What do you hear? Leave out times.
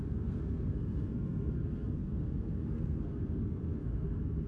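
Boeing 737-500's CFM56-3 turbofan engines at takeoff power, heard inside the cabin over the wing as a loud, steady rumble through the takeoff roll, liftoff and climb-out.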